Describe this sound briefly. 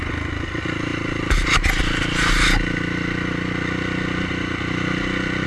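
Motocross bike engine revving hard, rising and falling repeatedly through the gears.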